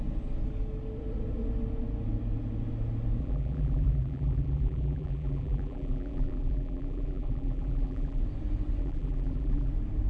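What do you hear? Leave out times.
Dodge Charger driving on city streets: a steady low rumble of engine and road noise, with the engine note rising and falling gently.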